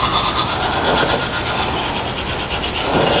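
Manual toothbrush scrubbing teeth in quick, even back-and-forth strokes, several a second.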